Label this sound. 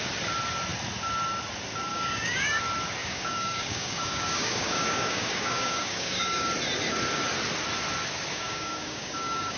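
reversing alarm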